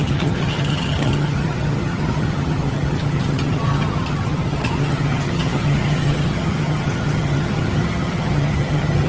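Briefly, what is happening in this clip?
Steady low rumble of road traffic, with a few faint scattered clicks.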